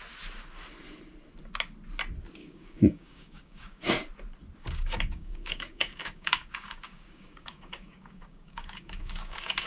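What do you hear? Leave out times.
Husqvarna Rancher 455 chainsaw being taken apart by hand for a chain change: irregular small metallic clicks and rattles as the side cover, bar and chain links are handled.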